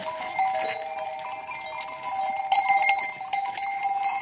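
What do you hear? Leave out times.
Neck bells on a herd of goats clanking and ringing as the goats move about, several bells sounding together in a steady jangle.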